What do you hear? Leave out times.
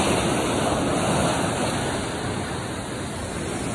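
Pacific surf breaking and washing up over sand: a steady hiss of water that swells and eases as each wave comes in and draws back.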